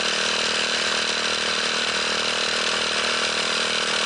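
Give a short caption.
Small engine of a backpack power sprayer running steadily at a constant pitch.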